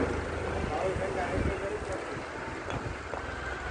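Wind rumbling on the microphone, with faint voices and a few sharp clicks near the end.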